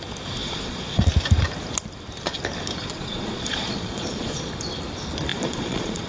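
Water bubbling at a rolling boil in a metal cauldron full of crayfish, with a few loud low knocks and a click between one and two seconds in.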